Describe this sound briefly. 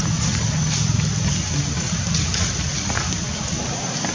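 Steady, high-pitched insect trill, typical of crickets, continuing unbroken over a low background rumble, with a few faint clicks.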